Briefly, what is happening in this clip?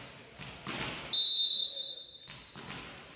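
A volleyball is bounced on the sports-hall floor, a few thuds that echo in the hall.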